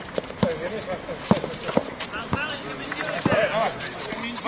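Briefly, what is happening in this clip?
Outdoor streetball game: players' voices calling across the court over frequent short knocks of a basketball bouncing and feet on the court.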